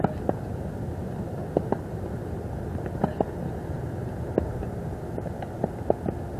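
Tennis balls struck by rackets and bouncing on hard courts: about a dozen short, sharp pops at uneven intervals over a steady background hiss.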